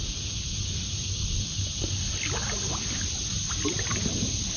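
Steady outdoor creek ambience: a low rumble and an even high hiss, with a few faint short sounds in the second half.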